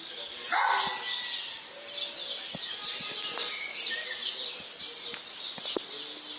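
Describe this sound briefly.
Songbirds singing.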